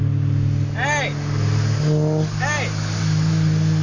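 Car engine running at a steady low cruise, heard from inside the cabin. Short voice calls rise and fall about a second in and again near three seconds, with a louder held tone just after two seconds.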